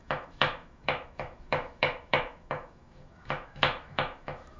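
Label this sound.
toothpick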